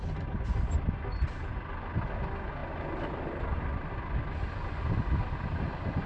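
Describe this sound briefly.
Lorry running, a steady heavy engine and road noise.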